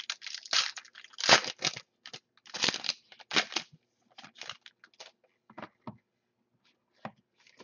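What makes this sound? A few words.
wrapper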